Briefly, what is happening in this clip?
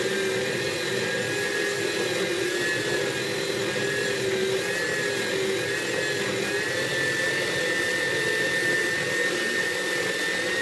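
Handheld electric belt sander running steadily against a wooden slab tabletop, its motor giving a constant whine.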